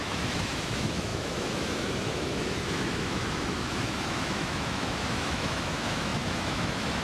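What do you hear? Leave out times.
Skógafoss waterfall's steady rush of falling water.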